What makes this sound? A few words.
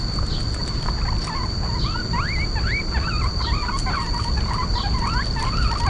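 young animals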